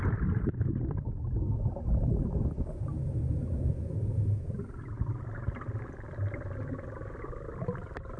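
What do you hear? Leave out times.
Scuba diver breathing through a regulator, picked up underwater by the camera.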